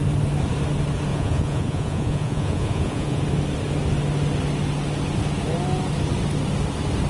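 Pontoon boat's motor running steadily at cruising speed, a constant low hum under the rush of wind and water as the boat moves across the lake.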